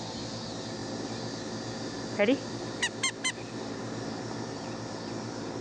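German Shepherd puppy giving three quick high-pitched yips in excitement during a game of fetch, then starting a whine at the very end, over a steady background hum.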